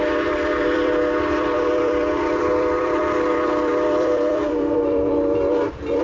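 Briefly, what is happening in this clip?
Nathan six-chime steam whistle on a steam locomotive sounding a chord of several steady notes in three long blasts, each separated from the next by a brief break.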